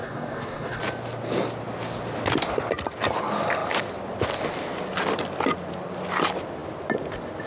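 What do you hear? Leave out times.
Axe blows splitting logs.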